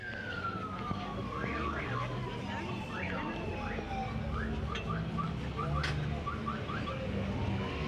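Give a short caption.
A siren winding down.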